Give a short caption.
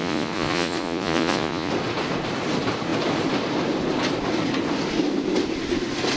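Passenger train running at speed, heard from the open door of a coach: a steady running rumble with repeated clickety-clack of the wheels over rail joints. Part of it is heard while crossing a steel truss bridge.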